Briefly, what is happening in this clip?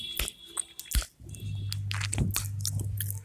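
A cat licking its paw and washing its face: scattered small wet licking clicks.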